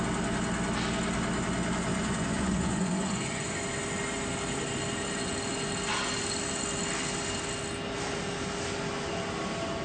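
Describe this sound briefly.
Hartford CNC machining center face-milling a steel plate: a steady spindle hum under cutting noise.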